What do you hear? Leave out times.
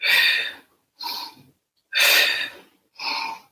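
A woman breathing hard and rhythmically during a Pilates criss-cross abdominal exercise.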